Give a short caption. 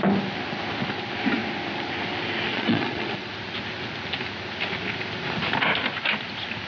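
Knocking on a door.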